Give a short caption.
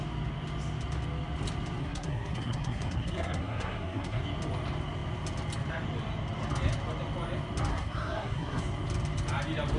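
Changi Airport Skytrain car running along its guideway, heard from inside the car: a steady low rumble.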